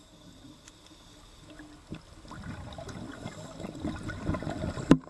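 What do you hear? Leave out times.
Muffled water movement heard through an underwater camera housing.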